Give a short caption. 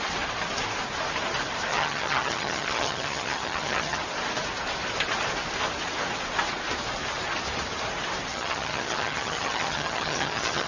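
Steady rain: a dense, even hiss with many individual drops striking throughout.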